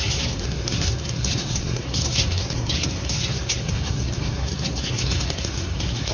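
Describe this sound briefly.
Panko-coated curry buns deep-frying in oil at about 175 °C: a steady sizzle full of small crackling pops. A low hum runs underneath.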